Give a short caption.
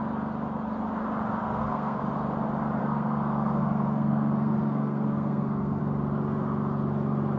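Rockwell Commander 114's single six-cylinder piston engine and propeller droning overhead, growing steadily louder as the aeroplane approaches.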